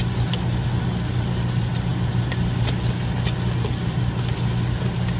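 A steady low mechanical hum, with a few faint clicks as spark plug wire boots are pressed onto the distributor cap terminals.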